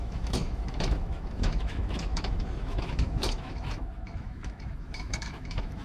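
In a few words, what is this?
vehicle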